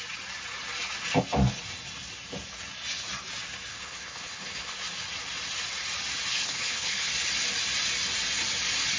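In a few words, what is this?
faucet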